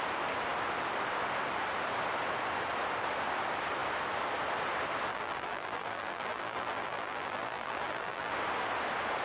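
Steady, even rushing of distant flowing water from the rain-swollen creek and falls, with no distinct events.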